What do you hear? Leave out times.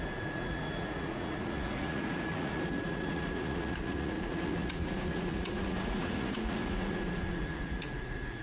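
A distillery's water cooling rig running.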